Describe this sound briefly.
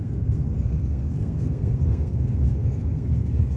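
A vehicle running and moving along: a steady, dense low rumble that goes on throughout, with small uneven fluctuations in loudness.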